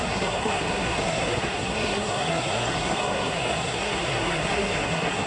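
Steady outdoor city din, a constant rumbling noise with a faint high steady whine over it.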